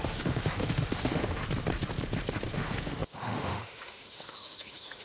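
A herd of wild horses (brumbies) galloping, with a dense rapid drumming of hooves that cuts off suddenly about three seconds in. After that it is quieter, with faint high chirps.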